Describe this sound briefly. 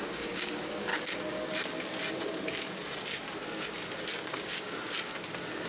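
Beef burger patties searing over hot charcoal on a kettle grill.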